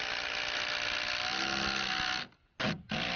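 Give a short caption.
Ryobi cordless impact driver hammering a long washer-head timber screw into a log beam.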